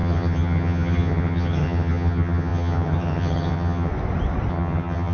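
Birds giving short, high chirps every second or so over a steady low rumble.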